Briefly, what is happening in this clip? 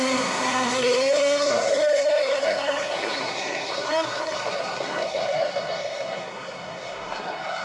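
Brushless motor of a Traxxas Spartan RC boat (a 1600kV 4082) whining at speed.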